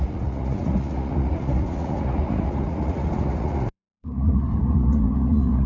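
Steady running noise of a moving passenger train, heard from inside the carriage. The sound cuts out for a moment about three and a half seconds in, then comes back as a steady noise with a constant low hum.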